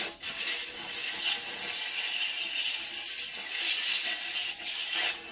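Trigger spray wand on a hose hissing steadily as it sprays into the cast-iron column of a Bridgeport milling machine, washing out oil and degreaser. The spray breaks off briefly a few times.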